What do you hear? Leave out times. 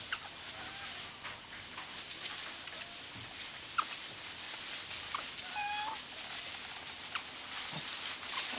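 Animals calling in the trees: many short rising chirps scattered throughout, some high and some lower.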